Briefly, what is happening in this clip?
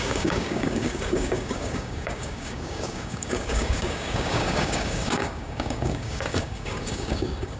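Stiff plastic sheet being handled and pressed up against a truck's wheel well and frame while it is test-fitted and marked out as a splash shield: irregular light taps, scrapes and rustles.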